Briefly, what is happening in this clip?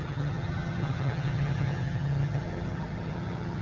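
Peterbilt 389 semi's Caterpillar diesel engine pulling a heavy oversize load away and accelerating through the gears.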